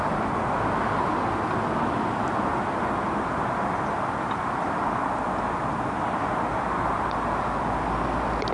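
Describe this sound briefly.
Steady outdoor background noise, an even hiss like distant traffic, with no clear events.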